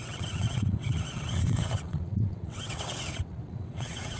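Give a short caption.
The electric motor and gears of a 1:18 Absima CR-18 Pro Hunter mini RC crawler whining as it climbs rock, the whine cutting out briefly several times as the throttle is let off. Irregular low thumps come through underneath.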